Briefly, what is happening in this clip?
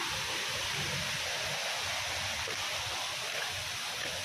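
Steady rushing of a shallow, rocky rainforest river.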